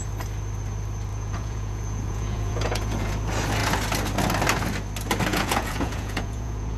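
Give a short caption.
Kubota tractor's diesel engine running steadily as its backhoe bucket shoves a heavy steel crawler winch onto a loaded trailer. There are a few sharp metal knocks.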